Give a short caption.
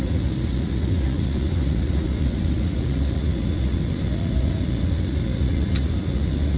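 Steady cabin noise of a Southwest Airlines Boeing 737 on descent: engine and airflow rumble, heaviest in the low end, with a faint steady high whine.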